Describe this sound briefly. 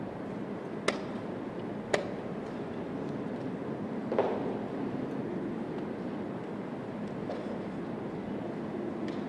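Steady murmur of a busy playing hall, broken by about six sharp clicks and knocks at irregular spacing: chess pieces set down on a wooden board and chess clock buttons pressed as moves are made.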